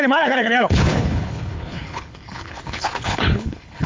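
A man speaking, cut off about a second in by a single loud bang whose rush of noise dies away over about a second, followed by a few faint knocks.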